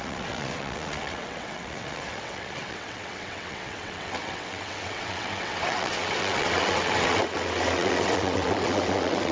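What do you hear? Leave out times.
Two-car KTR700 diesel railcar set approaching and passing.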